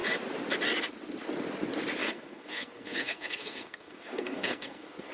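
Short, irregular rubbing and scraping strokes on wood, about a dozen in a row, from hand work on top of a crossbeam made from old telephone-pole pieces.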